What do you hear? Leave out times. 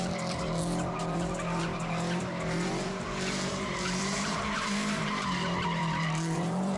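Car doing donuts: the engine is revved hard and held high, its pitch wavering as the throttle is worked.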